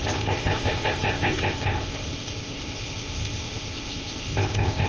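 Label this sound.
knife cutting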